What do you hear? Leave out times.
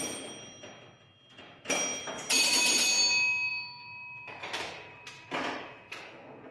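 1953 Williams Grand Champion electromechanical pinball machine in play.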